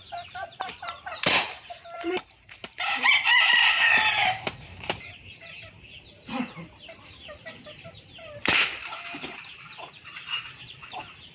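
Homemade PVC toy rifle firing twice, two sharp shots about seven seconds apart. Between them a rooster crows once, and chickens cluck throughout.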